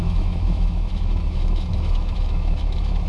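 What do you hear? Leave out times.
Cessna 172's piston engine and propeller running at low power, a steady low drone heard from inside the cockpit, as the plane rolls off the runway after landing.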